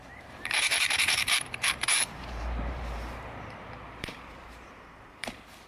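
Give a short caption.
Flint being worked by hand.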